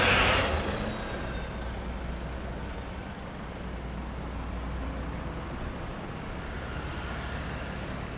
Norman Road, Deptford, London - Approaching Deptford Creek
Sounds collected as part of an MA research project exploring phenomenological approaches to thinking about the aesthetics and stewardship of public space. A sound gathered at the turning point leading walkers towards Deptford Creek - a narrow, sheltered waterway; an inlet and offshoot of London's snaking River Thames -, one of the most biodiverse landscapes for its size in London, and one of the rare 2% of Tidal Thames’ river edges to remain natural and undeveloped. The Norman Road entrance to this urban eco-site is elusive, veiled by various luxury flat complexes the walker becomes an intruder, as the the line between public and pseudo-public space becomes increasingly blurred. To reach the turning, the walker must first venture through the cacophony of commuter traffic combined with a tireless flow of construction vehicles, symptomatic of the untiring development projects absorbing public spaces in the Creekside area.